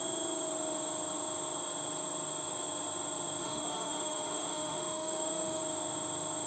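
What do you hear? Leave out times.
Steady high-pitched electrical whine made of several constant tones.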